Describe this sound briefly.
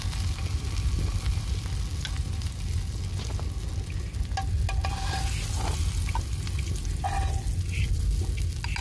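Oil sizzling in a frying pan with tomato slices frying in it.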